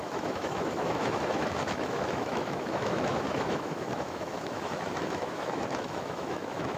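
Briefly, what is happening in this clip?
Wind buffeting the phone's microphone while riding a motorcycle at speed.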